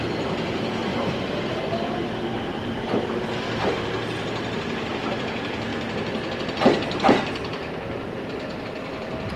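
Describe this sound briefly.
Yellow electric multiple-unit train pulling away and running off into the distance, its rumble fading steadily.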